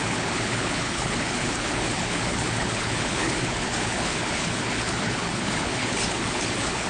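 Steady rain falling on a wet concrete driveway and street, an even hiss throughout.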